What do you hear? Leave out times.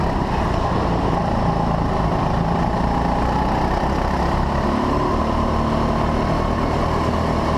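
A 6.5 hp rental go-kart engine heard from on board under racing throttle. Its pitch rises and falls as the kart accelerates out of corners and lifts into them.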